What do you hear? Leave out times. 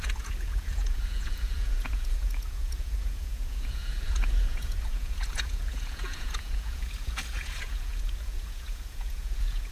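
Small waves lapping and slapping against the hull of a small inflatable boat drifting at sea, over a steady low rumble of wind on the microphone.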